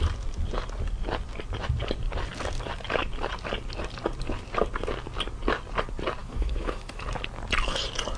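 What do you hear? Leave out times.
Close-up eating of cooked cat's eye snails: steady biting and chewing, with many irregular crunches and sharp clicks. The meat is firm and hard on the teeth.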